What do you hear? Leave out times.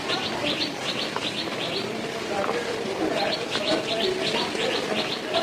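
Dry cement powder and lumps being crushed and sifted by hand, a soft crunching and pouring.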